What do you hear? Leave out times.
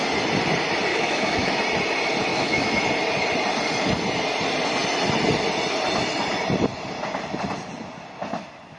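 Freight train of container wagons and tank cars rolling past at close range, with a steady rumble and a dense clatter of wheels on the rails.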